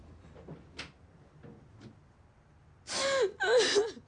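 A young woman bursts into loud crying near the end: two wailing sobs in quick succession.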